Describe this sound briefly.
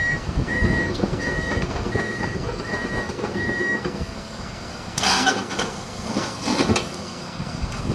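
Komatsu PC200-10 hydraulic excavator running.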